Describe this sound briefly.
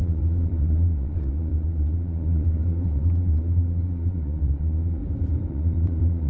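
Airbus A320neo jet engines and airflow heard inside the passenger cabin during the climb just after takeoff: a steady, loud low rumble.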